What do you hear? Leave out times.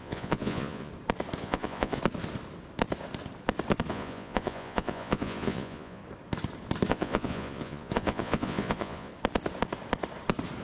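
Fireworks display heard from close to the firing zone.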